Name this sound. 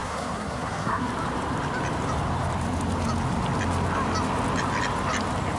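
waterfowl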